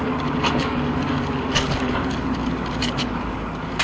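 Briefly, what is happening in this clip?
Steady road and engine noise of a car driving on a highway, heard from inside the cabin, with a few light clicks and rattles.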